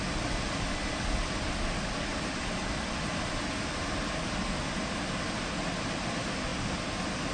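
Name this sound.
car wash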